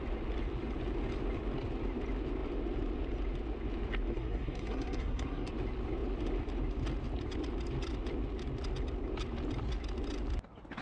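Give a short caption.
Steady wind buffeting and road rumble on an action camera's microphone while riding an e-bike along a paved path.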